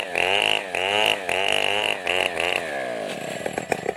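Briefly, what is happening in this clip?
STIHL 070 two-stroke chainsaw ripping a log lengthwise into planks.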